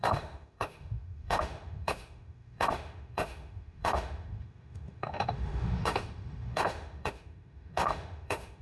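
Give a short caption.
Hammer blows on a steel socket set over a heavy truck driveshaft U-joint, driving the yoke to push the bearing cup out.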